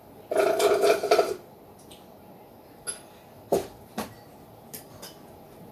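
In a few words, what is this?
human voice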